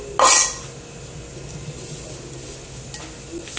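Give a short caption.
Cleaver chopping onto a wooden chopping board.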